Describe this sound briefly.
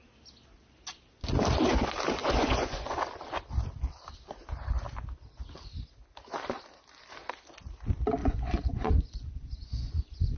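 Intermittent hand-work sounds of plastic hose fittings and connectors being handled and fitted: scattered clicks and knocks.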